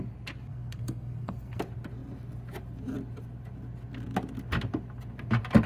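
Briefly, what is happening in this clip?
Irregular hard plastic clicks and knocks as the filter lock tab of an AquaTru Carafe water purifier is lifted and the stage 4 VOC carbon filter cartridge is levered out with its plastic removal tool.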